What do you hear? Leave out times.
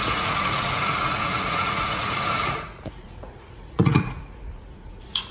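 Victoria Arduino E1 Prima coffee grinder grinding espresso beans into a portafilter.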